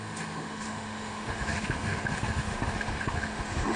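Smartpen tip writing on paper: a run of small, irregular scratches and ticks, picked up close by the pen's own built-in microphone, over a steady low hum.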